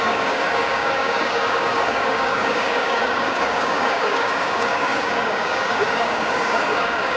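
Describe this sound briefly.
Steady din of a large stadium crowd, an even wash of many voices and noise with no single standout event.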